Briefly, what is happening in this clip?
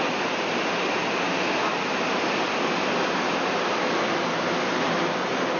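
Subway train running, a steady loud rushing noise with a faint steady hum in it.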